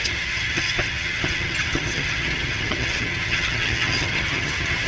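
Steady low hum of a Garaventa-CTEC Stealth II detachable chairlift terminal's machinery running while a six-passenger chair comes round to load, with a haze of skis shuffling on snow and a few faint clicks.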